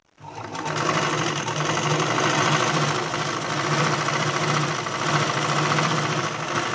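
Domestic straight-stitch sewing machine stitching a folded seam edge: it starts about half a second in and then runs at a steady speed, a fast even clatter of needle strokes.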